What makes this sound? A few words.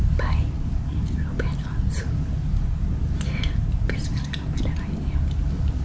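room hum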